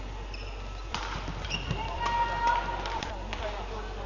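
Badminton rally: a sharp racket hit on the shuttlecock about a second in and lighter hits later, with shoes squeaking on the court floor around two seconds in.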